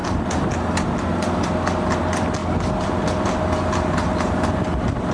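Steady road and engine rumble from a moving vehicle, with a fast, even clicking running over it.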